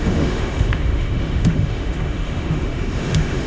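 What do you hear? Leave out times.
Wind rumbling on the microphone together with tyre noise from a bicycle rolling along a paved lane, a steady low rumble with small surges.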